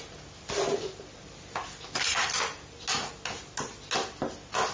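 Metal spoon stirring a sugar and cocoa powder filling in a glass dish: short scraping strokes, a stroke every half second or so, beginning about two seconds in.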